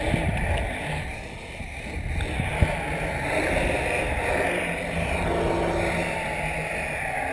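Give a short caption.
Muffled underwater water noise through an action camera's waterproof housing.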